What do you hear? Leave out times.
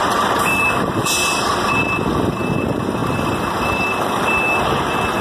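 A heavy vehicle's engine running.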